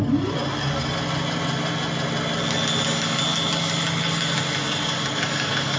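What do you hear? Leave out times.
Woodworking bandsaw running with a steady motor hum that comes in suddenly.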